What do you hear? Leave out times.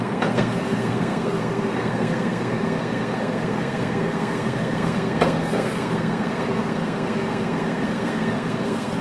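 A steady machine hum with a few light clicks spread through it.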